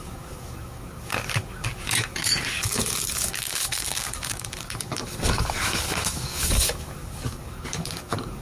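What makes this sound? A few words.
plastic packaging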